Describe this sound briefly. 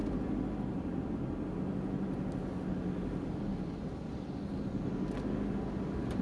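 Steady in-cabin driving noise of a van: engine and tyre rumble with a low hum.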